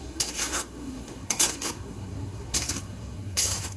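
Glass lid being handled and lifted off a stainless steel pan of simmering pork, clinking and scraping against the metal rim in four short bursts, over a steady low hum.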